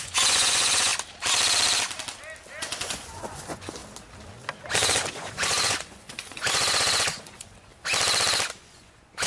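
Airsoft rifles firing on full auto in about eight short bursts of rapid shots, three close together at first, then a pause, then five more.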